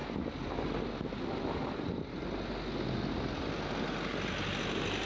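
Rear-wheel-drive Mercedes Sprinter box van climbing a snow-covered hill: its diesel engine pulls steadily under load while its all-terrain tyres grip and churn through packed snow.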